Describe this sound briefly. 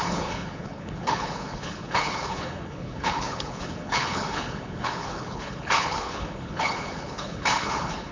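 Gym cable machine worked in a steady set of repetitions.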